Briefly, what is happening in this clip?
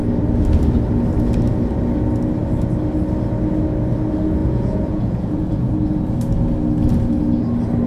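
Diesel engine of a 2000 Mercedes-Benz O 530 G Citaro articulated bus running under way, heard from inside the bus.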